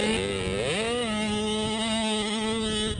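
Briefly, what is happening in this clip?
Small dirt bike engines revving, their pitch rising and falling repeatedly as the throttle opens and closes.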